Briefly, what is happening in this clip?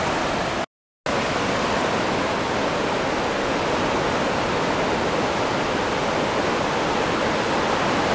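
Hérault river in spate, its swollen floodwater rushing by with a steady, even noise.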